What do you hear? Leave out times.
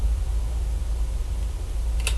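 Computer mouse and keyboard clicks while working in Illustrator.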